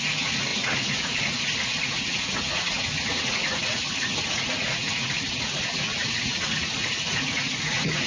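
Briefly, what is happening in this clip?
A steady rushing hiss, heaviest in the high range, with a few faint taps of a knife slicing a green bell pepper on a wooden cutting board.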